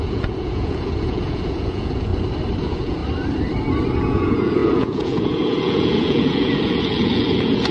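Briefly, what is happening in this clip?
Distant rumble of the Lightning Racer's trains running through the wooden GCI coaster structure, a steady low roar that grows slowly louder, with a few faint ticks.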